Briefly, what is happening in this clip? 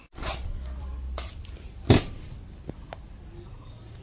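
Metal palette knife clicking and scraping as it spreads whipped cream over a sponge cake layer: a few sharp clicks.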